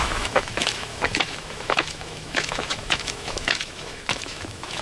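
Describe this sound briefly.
Footsteps on a stone and gravel footpath and steps, a run of short scuffs and clicks at a walking pace.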